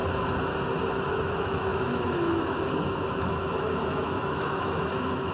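R62 subway car running through a tunnel, heard from inside the car: a steady rumble of wheels on rail with a faint steady tone.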